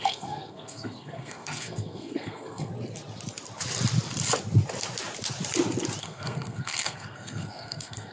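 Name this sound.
food preparation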